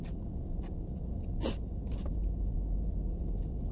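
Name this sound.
chewing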